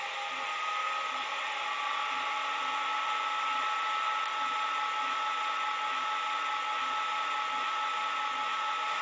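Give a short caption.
ESU LokSound decoder playing the sound of a CFR LE 6650 electric locomotive with IGBT traction converters, through the model's small speaker.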